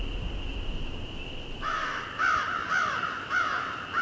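A bird giving a run of short repeated calls, roughly two a second, starting about two seconds in, over a faint steady high-pitched whine.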